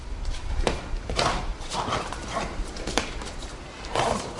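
A martial artist's feet stamping on stone paving and his jacket swishing and snapping in fast Chen-style taijiquan movements: a few sharp stamps and snaps between rushing swishes, over a low steady rumble.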